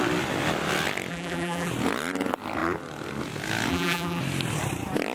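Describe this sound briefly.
Motocross dirt bike engines running hard, their pitch climbing and falling with the throttle.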